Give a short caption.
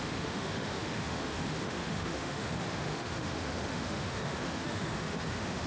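Shifen Waterfall, a broad curtain of water, falling into its plunge pool: a steady, loud rush of falling water that does not change.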